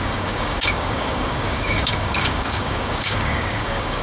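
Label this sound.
chainring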